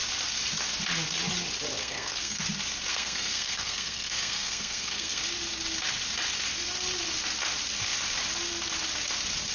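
Cooked rice sizzling steadily as it fries crisp in a metal skillet, stirred and turned with a spatula, whose scraping strokes break in here and there over the sizzle.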